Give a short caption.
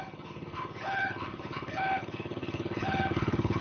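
A motorbike passes.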